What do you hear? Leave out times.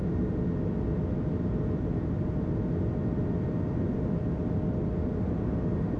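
Steady cabin roar of an Airbus A220 in flight, the noise of its Pratt & Whitney PW1500G geared turbofans and the airflow heard from inside the cabin over the wing.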